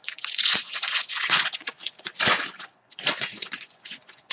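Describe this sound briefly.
Wrapper of a baseball card pack being torn open and crinkled by hand.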